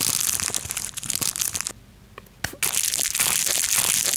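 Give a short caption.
Wrapper being torn open and crinkled by hand to unwrap a bar of soap.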